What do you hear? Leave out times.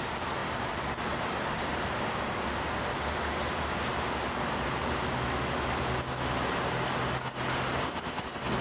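Small songbirds at a backyard seed feeder chirping.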